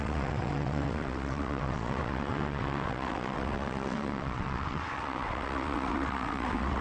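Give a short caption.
Street ambience from a walking camera: wind buffeting the microphone with a steady low rumble, and road traffic passing alongside.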